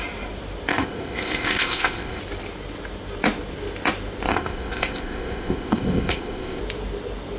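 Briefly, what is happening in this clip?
Plastic mixing cup, stirring stick and waste pot being handled while leftover epoxy resin is scraped into the pot.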